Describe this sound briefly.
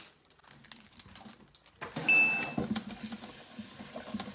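Water from a pull-out kitchen faucet sprayer runs over bean sprouts in a plastic salad-spinner basket in a stainless steel sink.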